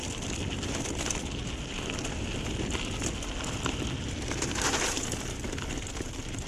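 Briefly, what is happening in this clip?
Wind buffeting the microphone and a mountain bike rattling as it rolls over a rough dirt trail.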